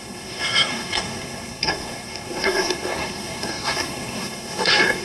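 Small steel parts being handled and set down on a steel workbench: a series of short, ringing metallic clinks and knocks, the loudest pair about four and a half seconds in.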